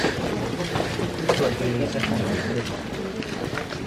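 Indistinct talking from several people walking together, with a few light knocks that may be footsteps.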